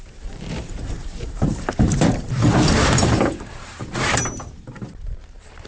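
Handling noise from a paramotor being loaded into a pickup truck bed: the seat harness and frame rustle and scrape against the bed liner, with several knocks between about two and three and a half seconds in. A short metallic clink comes a little over four seconds in.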